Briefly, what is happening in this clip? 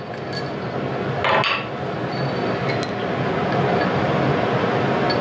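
Hammer blows on hot wrought iron at the anvil, doming a mushroom cap in one of the anvil's holes: quick runs of sharp, ringing strikes.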